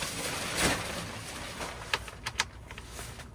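Rustling of a fabric shower curtain being handled and hung, with a few short, sharp clicks in the second half as its top edge is clipped to the ceiling.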